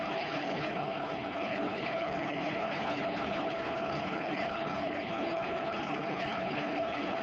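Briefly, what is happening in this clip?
Slitting line machinery running steadily: an even mechanical hum with a constant high whine from its motors and drives, unchanging throughout.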